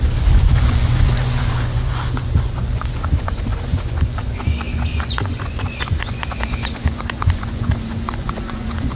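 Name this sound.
rabbit chewing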